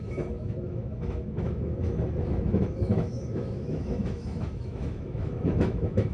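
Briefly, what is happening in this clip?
Heritage electric tram running along its track, heard from on board: a steady rumble with scattered clicks and knocks, and several spells of high-pitched steel wheel squeal.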